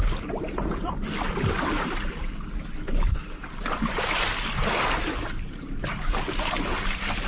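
Small waves lapping and sloshing at the lake's edge, swelling and fading several times, with a low thump about three seconds in.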